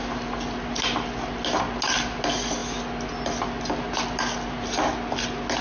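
Metal spoon stirring a thick, wet mix of chopped boiled egg and raw egg in a stainless steel bowl, with irregular scraping strokes and clinks against the bowl, about two or three a second. A faint steady hum runs underneath.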